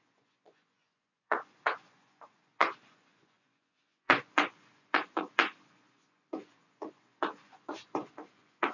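Chalk writing on a chalkboard: an irregular string of short, sharp taps and scratches as letters are written, pausing for about a second and a half at the start and again just after the middle.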